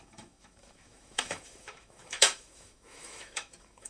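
Screwdriver turning out the screw of a PC case's PCIe slot blanking plate, and the metal plate being handled, with a few light metallic clicks, the sharpest about two and a half seconds in.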